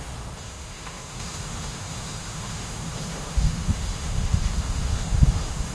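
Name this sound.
bird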